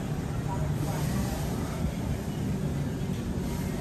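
Indistinct background chatter of voices over a steady low rumble, typical of a busy café or shop.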